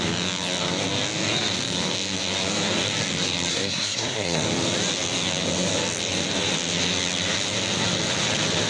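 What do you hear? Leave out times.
A pack of racing dirt bikes' engines revving on the track, many pitches rising and falling over one another in a continuous din.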